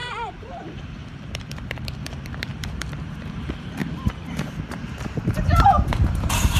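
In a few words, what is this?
footsteps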